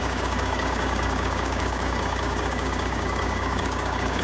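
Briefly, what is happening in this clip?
2014 Detroit Diesel DD15 14.8-litre inline-six diesel engine idling steadily.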